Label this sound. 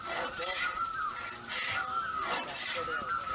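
hand saw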